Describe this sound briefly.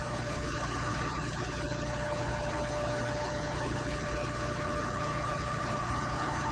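Steady machinery hum in a chiller plant mechanical room, with a few steady whining tones riding over it.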